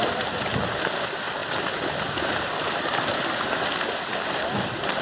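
A mass of large fish thrashing and leaping inside a seine net hauled through shallow water: continuous, dense splashing and churning, with many small slaps crackling through it.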